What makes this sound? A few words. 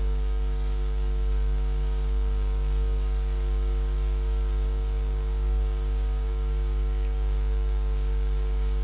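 mains hum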